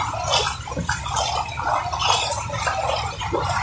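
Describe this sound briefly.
Splashing and gurgling of shallow floodwater as someone wades through it.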